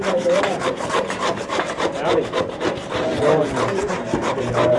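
Rapid back-and-forth rubbing, several strokes a second, with short squeaks mixed in.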